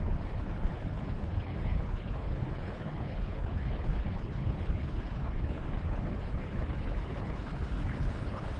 Coenhavenweg, Amsterdam, Nederland - Wasted Sound Bunge
Wasted sounds is a project where I am looking for sounds that won't be heard or that are considered as noise.
Noord-Holland, Nederland, 7 November 2019